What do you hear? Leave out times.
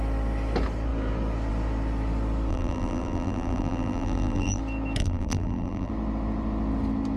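Skid steer diesel engine running at steady revs.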